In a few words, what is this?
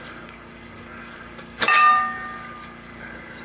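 brake pad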